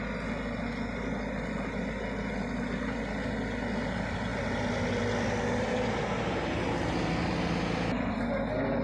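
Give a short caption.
JCB tracked excavator's diesel engine running steadily under load as the operator works the arm and bucket, heard close to the engine at the open cab door.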